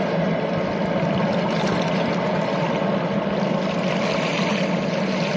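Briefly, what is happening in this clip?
Jetfoil 'Rainbow Jet' (a Kawasaki-built Boeing 929) running, a steady hum under the rush and splash of water, with the hiss of the water swelling several times.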